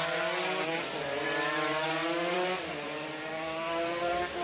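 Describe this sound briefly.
Small-displacement racing motorcycles passing at full throttle, the engine pitch climbing and dropping again and again as the riders change gear.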